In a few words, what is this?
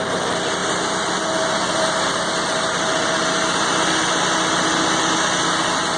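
diesel generator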